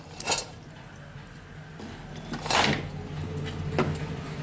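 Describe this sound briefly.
Scattered metallic clicks and clinks of pliers and small parts as wires are fitted into a ceramic terminal socket on an electric iron's heating element.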